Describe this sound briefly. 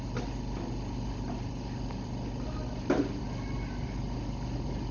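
Steady low electrical or mechanical hum.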